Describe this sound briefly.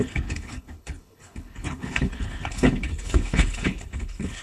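Metal clinks and knocks as the rusty steel stove housing and its rod are handled.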